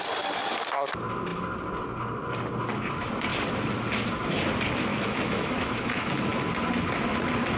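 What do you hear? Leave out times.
Domestic pigeons fluttering and flapping their wings at close range, a dense run of quick wing claps and rustles, with some pigeon cooing.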